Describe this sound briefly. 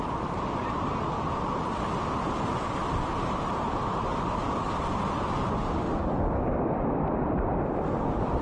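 River whitewater rushing steadily, with wind buffeting the camera microphone.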